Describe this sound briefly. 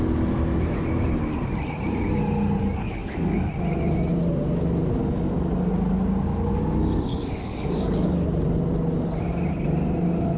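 Go-kart engines running hard on a lap, the pitch rising and falling repeatedly as the kart speeds up and slows for corners.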